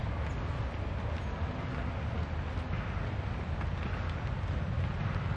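Steady low wind rumble on the microphone over a soft background hiss, with a few faint ticks.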